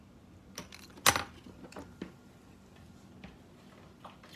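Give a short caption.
Light metallic clicks and taps of a small screwdriver and flute keys being handled while an adjustment screw on a student flute's key mechanism is turned.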